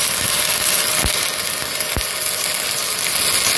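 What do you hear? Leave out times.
Stick-welding arc from a 2 mm electrode on a small Multipro inverter welder. It starts with sparse sharp clicks and crackles over a faint steady hum.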